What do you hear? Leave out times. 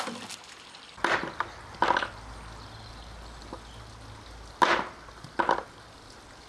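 A run of a dozen or more sharp, separate chops and knocks from a hand-forged bearded axe made from leaf spring, hacking through plastic bottles and wood, with water splashing from the cut bottles.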